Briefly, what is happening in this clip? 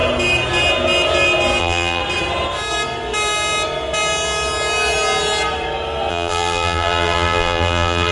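Many car horns honking together in celebration, held and overlapping tones echoing in a road tunnel.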